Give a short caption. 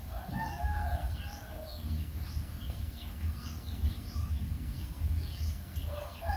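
Background of many small birds chirping rapidly and continuously.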